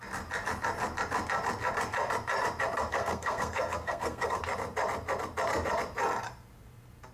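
A hand file scraping back and forth across the tips of the screws that protrude into a bronze bushing, filing them flush so they don't foul the shift rod. The strokes run fast, about three a second, and stop about a second and a half before the end.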